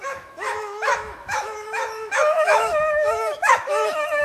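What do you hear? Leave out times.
Hunting hounds baying on a snowshoe hare's track.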